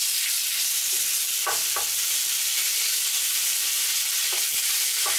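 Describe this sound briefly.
Cubed beef sizzling in hot clarified butter in a cast-iron Petromax FT12 Dutch oven as the first batch is seared for goulash.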